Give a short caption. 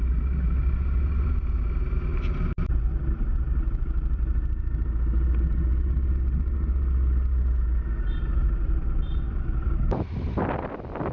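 Motorcycle engine running steadily on a ride, with a heavy low rumble.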